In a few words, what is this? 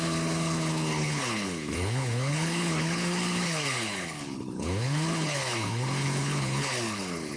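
chainsaw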